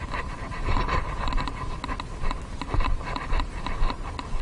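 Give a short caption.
Loose chest-harness camera rattling and scratching in its mount as the rider moves on a walking horse: a continuous run of quick small clicks with a couple of louder knocks.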